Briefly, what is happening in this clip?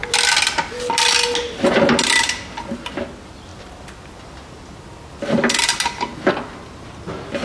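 Hand socket ratchet clicking in quick bursts as it runs in and tightens the bolt of a new lower engine mount.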